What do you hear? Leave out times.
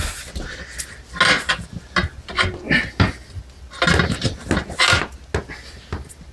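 Tire irons and a pry bar scraping and clinking against a steel wheel rim while a tire bead is levered off by hand. The metal knocks come at irregular intervals, with rubbing scrapes between them.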